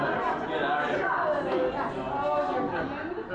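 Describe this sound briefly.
Several people talking at once: overlapping conversation and chatter.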